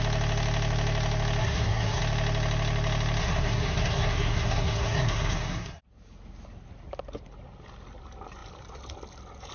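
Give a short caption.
Volvo Penta MD2030B three-cylinder marine diesel running steadily, heard up close in the engine compartment.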